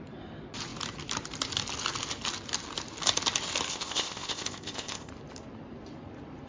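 Paper fast-food packaging, a takeout bag and a burger wrapper, crinkling and rustling as it is handled. The crinkling starts about half a second in and stops about four and a half seconds in.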